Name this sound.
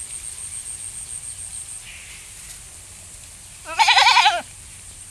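goat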